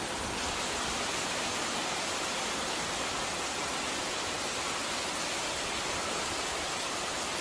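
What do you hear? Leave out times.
Fast-flowing muddy floodwater rushing down a street: a steady, even rush of water.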